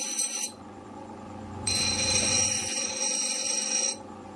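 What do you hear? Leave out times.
Two-wheel bench grinder grinding a flat metal piece held against a running wheel: a loud, shrill, ringing screech.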